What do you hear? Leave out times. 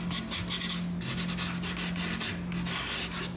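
Rapid scratchy strokes of a hand working paint across a rough painting board, coming in several runs of quick strokes, with a steady low hum underneath.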